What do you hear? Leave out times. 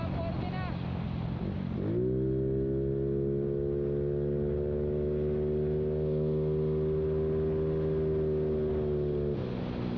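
A big-valve motorcycle engine pulling hard under full throttle.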